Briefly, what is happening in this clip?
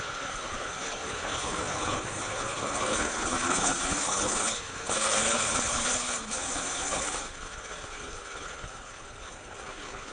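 Trail motorcycle engines running on a dirt lane.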